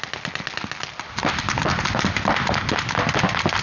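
Paintball markers firing fast strings of shots: a rapid, even run of sharp pops, then from about a second and a half in a denser volley of several markers firing over each other.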